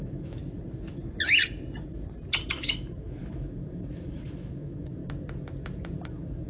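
Cockatiel calling: one loud, shrill call about one and a half seconds in, then three short chirps a second later. Toward the end comes a run of light, quick ticks, over a steady low hum.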